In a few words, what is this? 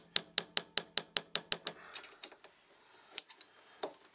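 hammer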